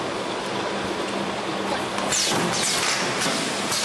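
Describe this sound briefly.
Automatic case-packing line running, with a steady machine hum and rolling conveyor noise as cartons of 5-litre oil jugs move through it. The run is broken several times by louder, brief rushes of noise from the machinery.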